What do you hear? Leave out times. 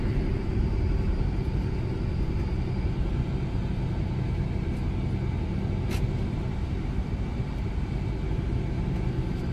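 Steady low rumble of a Scania tractor-trailer's engine and road noise heard inside the cab as the truck drives down a winding mountain grade.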